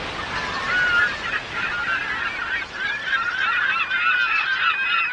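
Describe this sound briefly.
A large flock of gulls calling, many short overlapping cries at once.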